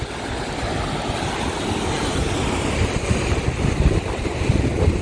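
Sea waves washing and breaking over shoreline rocks, with wind buffeting the microphone in uneven gusts.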